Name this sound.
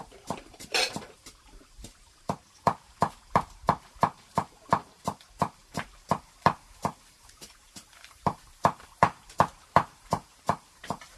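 knocking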